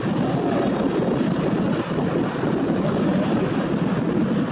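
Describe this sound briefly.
F1H2O race boat's outboard engine running hard at high revs as the boat corners, mixed with the rush of spray off the hull.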